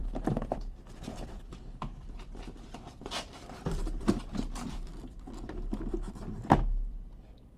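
Cardboard shipping case being handled and slid up off a stack of hobby boxes: scraping, rustling and light knocks of cardboard on cardboard, with a sharper knock about six and a half seconds in.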